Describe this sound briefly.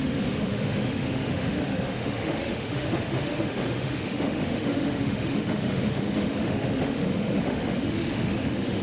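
Tatra KT3UA tram running between stops, heard from inside the passenger car: a steady rumble of wheels on rails.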